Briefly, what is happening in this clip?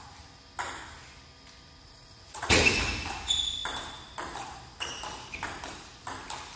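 Table tennis ball clicking off the rackets and the table in quick, even rallies.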